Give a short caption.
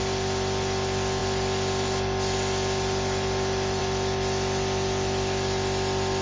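Steady, unbroken hiss of compressed air during spray painting of a car shell in a spray booth, over a constant motor hum.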